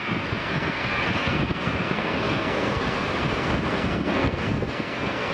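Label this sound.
jet airliner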